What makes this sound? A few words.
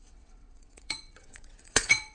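pliers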